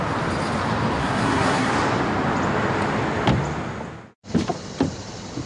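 A steady rushing noise, then a sharp knock of a car door about three seconds in; after a brief gap, two lighter clicks of a car door.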